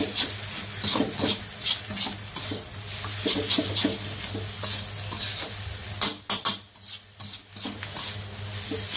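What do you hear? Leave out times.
Noodles stir-frying in a wok: a steady sizzle with a metal spatula scraping and clacking against the pan again and again as the noodles are turned and tossed.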